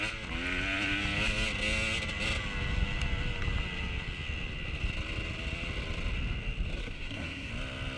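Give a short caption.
Dirt bike engine running hard through a race, its note repeatedly rising and falling as the throttle is worked.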